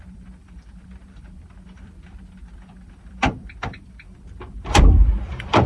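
Van door being unlatched and opened: a few sharp latch clicks, then a loud clunk about five seconds in and a second knock just after, with rain hiss coming in as the door opens.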